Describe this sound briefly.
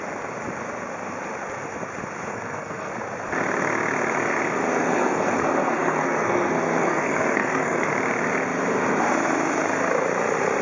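High-pressure water jets from a Mosmatic Hurricane underbody washer hissing steadily against a truck's underside and tyres, with an engine running underneath.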